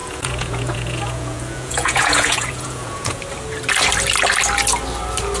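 Water splashing and trickling as raw shrimp are rinsed in a plastic basket, with two louder splashes about one and a half and three and a half seconds in.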